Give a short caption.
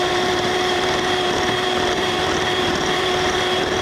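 Electric hand mixer running steadily at one speed, its beaters whipping instant coffee, sugar and a little hot water in a bowl into frothy whipped coffee. The motor's hum holds one pitch throughout.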